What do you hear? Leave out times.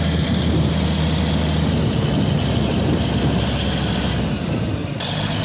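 Heavy diesel engine of snow-clearing machinery running steadily.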